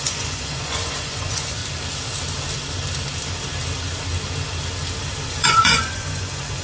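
Pancake batter sizzling gently in hot oil in a frying pan, with a few small ticks as a metal spatula works under its edge. Near the end, two sharp metal clacks from the spatula against the pan.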